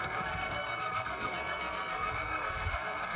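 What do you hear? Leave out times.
Nice LA861 linear gate actuator's motor running as it swings the gate open.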